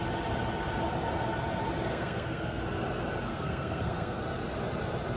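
Shenzhen Metro Line 14 train pulling out of the station: a steady rumble of the train running, with a faint whine that fades out about one and a half seconds in.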